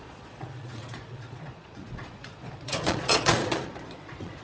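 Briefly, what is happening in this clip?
Handling noise: clicks, knocks and rustling as bottles and equipment are picked up and moved.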